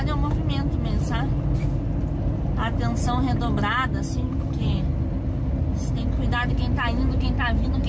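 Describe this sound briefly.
Steady low drone of a Scania 113 truck's diesel engine and road noise inside the cab at highway cruising speed. Short stretches of someone talking come and go over it.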